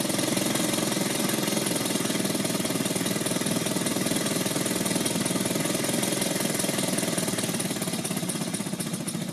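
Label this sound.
steam engine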